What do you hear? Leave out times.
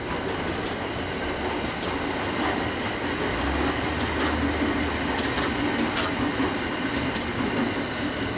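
JR East 209 series electric train rolling past, its wheels clicking over rail joints and points as the running noise slowly builds.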